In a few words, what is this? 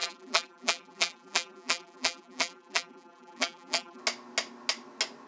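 hammer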